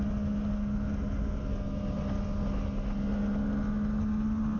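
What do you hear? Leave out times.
A motor vehicle's engine running while under way, with road and wind noise.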